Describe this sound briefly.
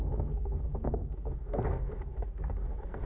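Wind rumbling over the microphone of a camera mounted on a tandem hang glider as it touches down and runs out on sand, with scattered knocks and rattles.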